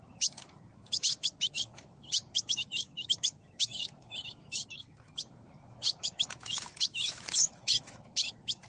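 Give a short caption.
Small songbirds calling: short, sharp, high chirps repeated in quick runs, with brief pauses between runs, over a faint low background rumble.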